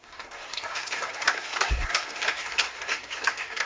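Audience applauding, starting about a quarter second in and carrying on as a steady patter of many hands. A low thump about two seconds in.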